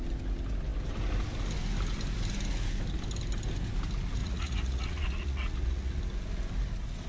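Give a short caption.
Toyota 90 Series Prado 4x4 engine running steadily at low speed off-road, heard from inside the cabin.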